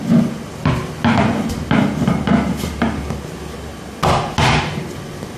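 Wooden rolling pin knocking and rolling on a stainless steel worktop while pasta dough is rolled out: a run of light knocks, then two sharper, louder knocks in quick succession about three and a half seconds in.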